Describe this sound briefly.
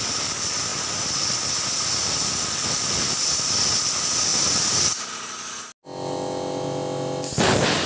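Plasma cutter torch cutting steel plate.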